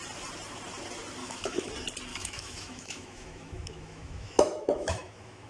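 Par-boiled rice and its hot cooking water being poured into a stainless-steel colander in a sink, the water splashing and draining through, fading as the pour ends. Two loud clanks of metal cookware come near the end.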